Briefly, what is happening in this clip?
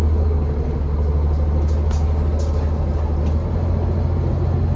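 Cabin sound of a Denning Phoenix low-floor bus with a Caterpillar engine under way: a steady low engine rumble mixed with road noise, the engine note rising and falling several times as the bus pulls and eases off.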